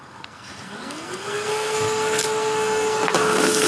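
Milwaukee M18 FUEL 3-in-1 cordless backpack vacuum (0885-20) starting up: its motor whine rises in pitch about a second in and settles into a steady tone as the suction builds. A couple of sharp ticks and a growing rush of air follow as the floor nozzle sucks up sand, stone dust and cigarette butts.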